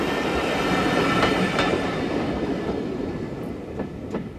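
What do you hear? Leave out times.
Steam-hauled passenger train rolling past, its wheels clicking over rail joints.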